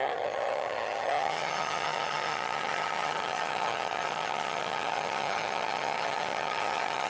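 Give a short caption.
Hair dryer switched on.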